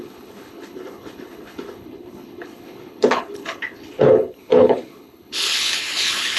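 Shaving brush faintly scrubbing lather on the face, then two loud short bursts about half a second apart, then a spray-bottle water mister hissing steadily for just over a second near the end.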